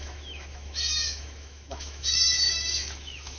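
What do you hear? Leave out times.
A goat bleating repeatedly.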